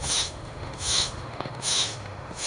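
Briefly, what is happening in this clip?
Short straw hand broom sweeping a flat, gritty earthen hut roof.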